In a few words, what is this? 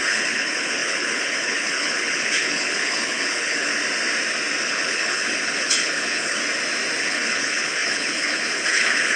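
glass clink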